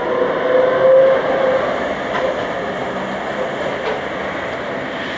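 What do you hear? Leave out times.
SSB GT4 articulated tram running close past on its rails.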